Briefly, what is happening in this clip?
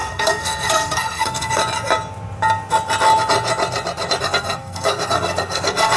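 Slag being cleaned off a 7018 fill pass on steel plate: a long spell of rapid, irregular scraping and tapping of metal on metal, with the plate ringing.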